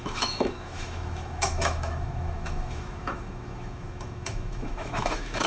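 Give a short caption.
Scattered light metallic clicks and ticks of a small wrench and the filament tube's push-in fitting being worked on a metal dual gear 3D-printer extruder.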